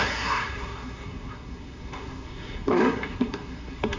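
A few knocks and scrapes as diced onions and shallots are scraped with a scraper into a crock pot's insert, the loudest knock about three seconds in.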